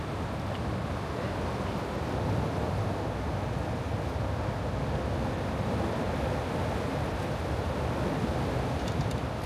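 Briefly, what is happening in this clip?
Steady rush of turbulent dam outflow water churning through the tailwater.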